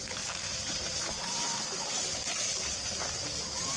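Dry leaves rustling and crackling as a baby long-tailed macaque scrambles over leaf litter, against a steady high-pitched drone. A couple of faint, short whistle-like calls come through.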